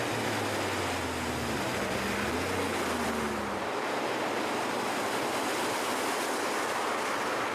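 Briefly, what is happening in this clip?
Rushing, splashing floodwater as vehicles drive through a flooded road in a storm, with wind on the microphone.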